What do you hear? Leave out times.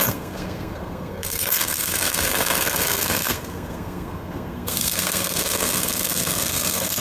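Stick (shielded metal arc) welding on steel plate: a scatter of short ticks first.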